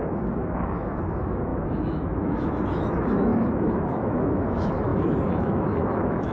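Steady roar of KAI T-50 jet aircraft flying an aerobatic display, swelling a little about three and a half and five and a half seconds in.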